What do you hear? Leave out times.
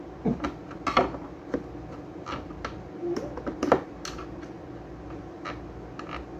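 A screwdriver driving small screws to fix the amplifier board inside a chipboard speaker cabinet: irregular clicks, taps and scrapes of the metal tip and screws, a few of them louder knocks. A faint steady low hum lies underneath.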